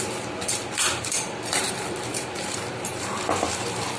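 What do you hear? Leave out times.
A hand mixing coarse ground chana dal paste in a bowl.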